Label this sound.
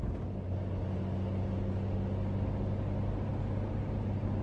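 bus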